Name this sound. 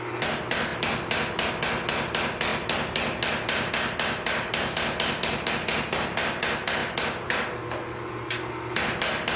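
power hammer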